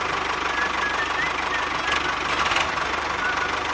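Tractor engine running steadily with an even low pulse, with short high chirps over it and a single click near the end.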